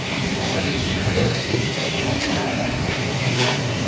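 Steady low mechanical rumble of background noise, with a brief faint click near the end.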